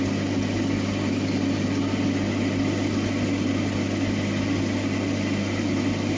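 Steady low hum with a faint even hiss from a running tropical marine reef aquarium's equipment, such as its circulation pumps and fans.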